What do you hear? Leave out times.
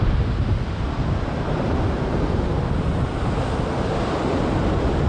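Ocean surf surging and breaking against the foot of a sea cliff, with strong wind buffeting the microphone in a steady low rumble.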